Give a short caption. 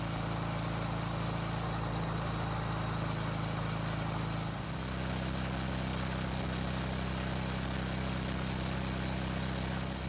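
Kawasaki W800 Street's air-cooled parallel-twin engine running under way, heard from the rider's seat.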